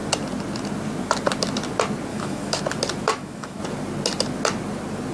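Calculator keys pressed one after another, about a dozen irregular clicks as a sum is keyed in.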